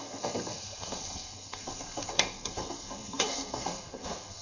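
A flat metal spatula stirring frying onions and ground spices in a metal kadai, scraping over the pan with a couple of sharp taps against the metal, over a light sizzle of frying.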